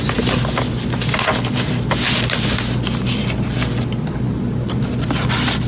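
Paper rustling and scraping as hands handle the book's pages and smooth a torn paper piece onto a page. The sounds come in short scattered bursts, with the strongest about one and a half and two and a half seconds in and again near the end.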